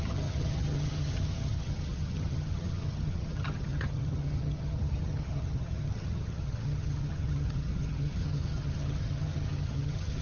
Nagranie przystani promowej oraz odpływającego promu w Świbnie.
Poland